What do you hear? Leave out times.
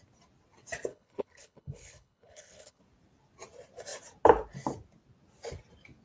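Wiping excess wet glue off the finger joints of a small MDF box: short, irregular rubbing and scraping strokes of a wipe on wood.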